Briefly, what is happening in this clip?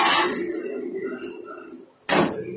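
Steel spatula scraping and clattering against a dosa pan and a steel plate as a cooked dosa is lifted off the pan: about five short metallic scrapes and clinks.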